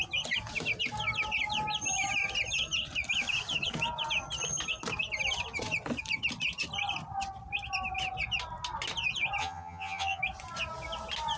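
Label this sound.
chicks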